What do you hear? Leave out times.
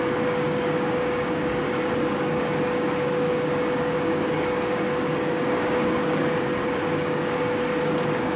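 Tile adhesive open-mouth bag packing line running: loud, steady machine noise with a constant whine.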